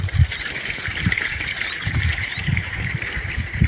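A bird calling a thin, high, rising whistle over and over, about seven times in four seconds, over a faint steady high hiss. Irregular low thuds sit underneath.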